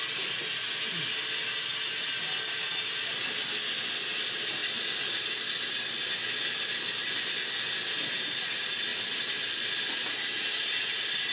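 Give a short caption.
Steady hiss of steam venting from a dumpling steamer.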